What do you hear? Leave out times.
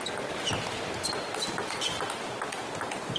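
A fast backhand-to-backhand table tennis rally.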